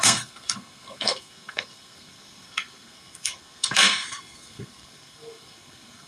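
Scattered small clicks and taps of a USB charging cable being plugged into a smartphone and the phone being handled, with one sharper knock about four seconds in.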